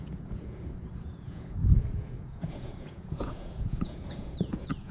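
Footsteps on a dirt barn floor, with a dull thump about two seconds in and a few light clicks and knocks later on.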